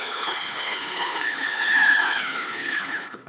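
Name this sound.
cordless screwdriver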